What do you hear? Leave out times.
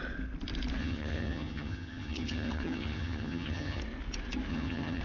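Mountain bike riding down a rough trail, heard from a handlebar-mounted action camera.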